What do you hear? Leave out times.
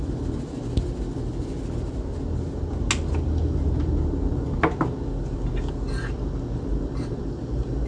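Metal fork stirring seasoned flour on a ceramic plate, scraping softly with scattered clinks against the plate, a few of them sharper, over a low steady background hum.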